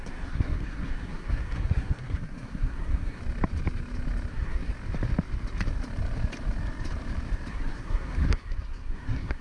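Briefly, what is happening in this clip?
Dirt bike engine running as the bike is ridden over rough, grassy ground, under heavy wind rumble on the microphone, with scattered knocks from the bumps.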